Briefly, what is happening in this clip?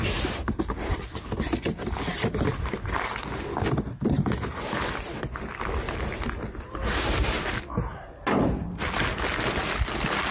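Cardboard box being opened and crumpled brown packing paper rustling as a boxed suspension control arm is pulled out, with a couple of knocks from handling.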